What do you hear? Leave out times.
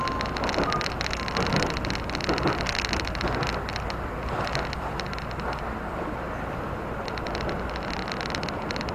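Commuter electric train running on the Tobu Skytree Line, heard from inside the car.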